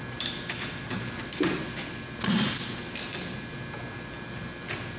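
Socket ratchet clicking in irregular short bursts as a 13 mm wiper-arm nut is turned off its stud, with one louder knock about two and a half seconds in.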